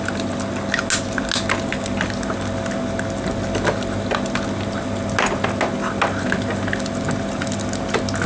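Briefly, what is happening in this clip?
Small dog, a Toy Manchester Terrier, chewing and crunching a raw meaty bone.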